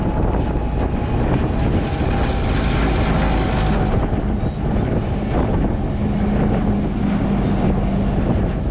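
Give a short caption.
Mahindra jeep's engine running while driving in the open-top vehicle, its pitch rising and falling slowly with speed, under a steady wash of wind and road noise.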